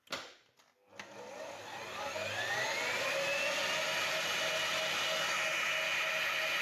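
Kitfort stand mixer lowered into place with a clunk, then its motor starting up and rising in pitch as it comes up to speed. It whisks egg whites and sugar steadily and stops abruptly near the end.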